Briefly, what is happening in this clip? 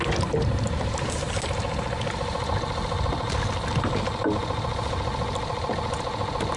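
Water splashing and trickling beside a fishing boat over a steady faint hum, with scattered knocks.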